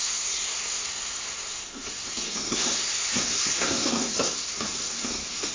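Onions, garlic and masala frying in oil in a metal pot, sizzling steadily as blended tomato is poured in. From about one and a half seconds in, a steel spoon stirs and scrapes through the mixture in repeated strokes.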